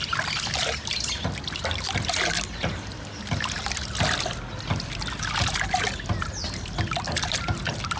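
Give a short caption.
Water scooped by hand from a shallow pool and dribbling into a clay pot: a run of small, irregular splashes and trickles.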